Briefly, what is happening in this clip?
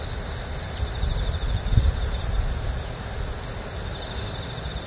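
Steady, unbroken chorus of insects chirring in a high band. Under it a low rumble swells a few times.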